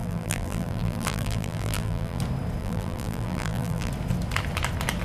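Small plastic soup-powder sachet crinkling in scattered crackles as it is worked at to tear it open, over a low steady hum.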